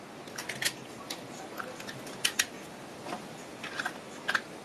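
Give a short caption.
Irregular small clicks and taps of hard plastic parts being handled: pushbuttons and a knob fitted into a machined black nylon control-pendant housing. About a dozen sharp clicks, unevenly spaced, over a faint hiss.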